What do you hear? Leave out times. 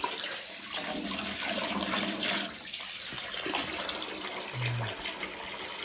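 Water from a garden hose pouring into a partly filled plastic tub, a steady splashing and bubbling as the tub fills.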